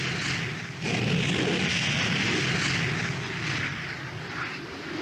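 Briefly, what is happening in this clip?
Harrier jump jet's Rolls-Royce Pegasus vectored-thrust turbofan at high power during a short takeoff run and climb-out: a loud jet rumble and hiss.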